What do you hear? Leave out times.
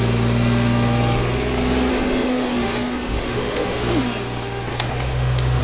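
Kubota KX018 mini excavator's diesel engine running steadily under hydraulic load while digging.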